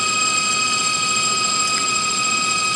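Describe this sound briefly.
Spindle of a YCM Supermax XV1020A CNC vertical machining center running at a steady 7,000 RPM: a constant high-pitched whine of several tones over a motor hum, holding its pitch.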